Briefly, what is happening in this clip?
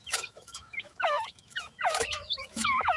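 Partridge chicks peeping: many short calls sliding downward in pitch, in an irregular stream, over light clicks and scratching in gravel.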